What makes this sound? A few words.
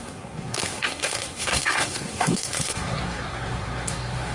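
dry sticks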